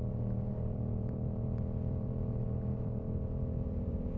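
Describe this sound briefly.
Yamaha R7 motorcycle engine running through a TOCE full-system exhaust, held at fairly steady revs. Its pitch creeps slowly upward and jumps suddenly a few times.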